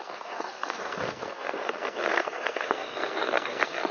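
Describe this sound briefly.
Horse walking on a paved road: a steady jostling clatter of hoofbeats and handling noise from a camera carried on horseback.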